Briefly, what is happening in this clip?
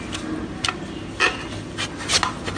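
Raw sweet potato being pushed across the blade of a handheld plastic slicer, cutting thin lengthwise slices: irregular short scraping strokes and sharp clicks.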